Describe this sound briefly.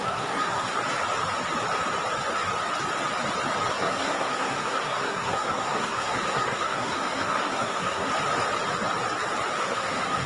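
River rapids rushing steadily over rocks, with a thin high tone running through the noise.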